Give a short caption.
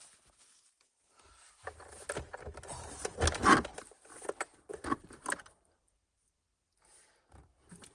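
The center console armrest assembly of an Audi A8L being worked loose and lifted out after its Torx screws are removed.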